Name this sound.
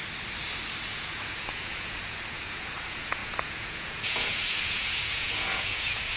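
water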